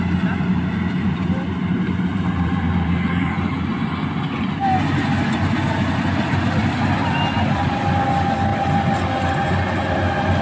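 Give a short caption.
Yanmar AW70V rice combine harvester's diesel engine running, a continuous low drone.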